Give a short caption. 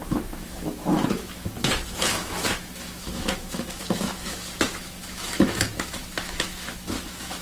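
Plastic shrink wrap being picked at and peeled off a cardboard trading-card box, crinkling and crackling irregularly.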